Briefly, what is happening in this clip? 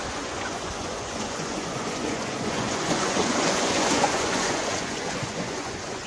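Small sea waves washing up a sandy shore and drawing back.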